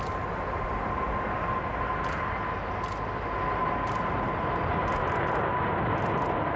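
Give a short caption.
Airbus A380 jet airliner climbing out after takeoff.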